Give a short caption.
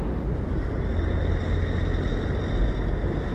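A 1986 Peterbilt 359's B-model Caterpillar diesel heard from inside the cab while under way, with a steady drone and road rumble. The engine note steps in pitch several times as the driver works through the gears of the 13-speed transmission.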